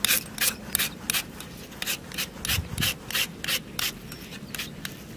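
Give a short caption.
Metal Y-peeler scraping across a raw green mango, shaving the flesh into thin strips.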